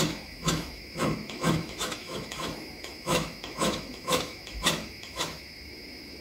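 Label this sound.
hand scraper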